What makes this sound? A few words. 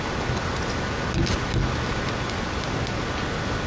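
knocks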